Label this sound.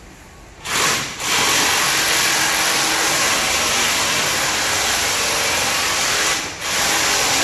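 machine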